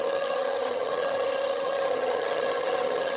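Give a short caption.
End mill side-cutting the edge of a 6 mm bright mild steel plate on a small milling machine, chattering: quite a racket, a steady loud screech with one strong held tone. The chatter is the sign of a cut being pushed hard at full depth.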